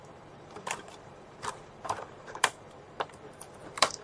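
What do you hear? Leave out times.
Clear plastic blister-pack trays being handled and pulled apart, giving irregular light clicks and crackles.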